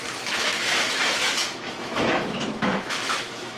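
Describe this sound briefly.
Kitchen clatter of dishes and cupboards being handled: irregular clinks, knocks and scrapes.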